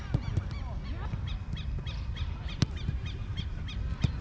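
Birds calling in short arched chirps, with a run of about four a second a couple of seconds in, over a steady low rumble. A few sharp thuds of a football being kicked, the loudest near the middle.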